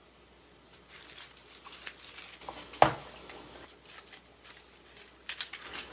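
Cellophane crinkling and rustling in the hands as it is wrapped around a small painted wooden block, with one sharp knock about halfway through, the loudest sound.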